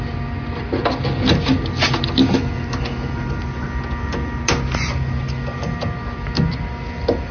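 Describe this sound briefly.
Screwdriver clicking and scraping on the screw terminals of a transformer's terminal block.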